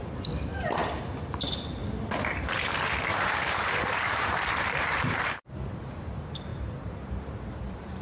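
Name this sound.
tennis ball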